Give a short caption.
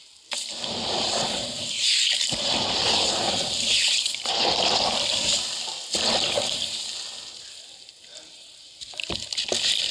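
Hands squishing and crumbling chunks of dry cement in water in a steel bucket.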